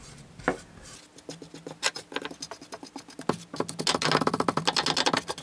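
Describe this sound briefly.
Paintbrush scrubbing thick paint remover onto air pistol parts in a plastic tray.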